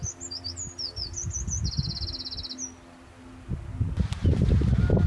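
A small songbird singing: a run of quick high chirps and then a fast, even trill, ending about two and a half seconds in. Under it, irregular low thumping from footsteps and wind on the microphone, which drops away briefly and comes back louder near the end.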